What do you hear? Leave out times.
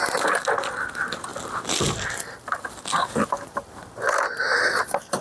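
Irregular plastic clicks, knocks and scraping as a SAM unit fuse and relay box and its wiring looms are pushed and worked back into their housing by gloved hands.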